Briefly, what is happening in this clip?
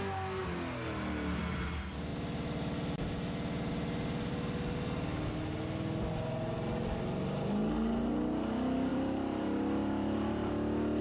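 Cammed LS V8 with headers in a 1994 GM OBS pickup, making a wide-open-throttle pull on a chassis dyno.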